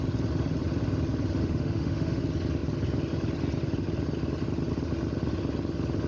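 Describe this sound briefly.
Tracked excavator's diesel engine running loud and steady while the machine works its boom and bucket.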